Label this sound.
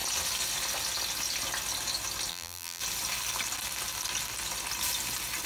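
frying onions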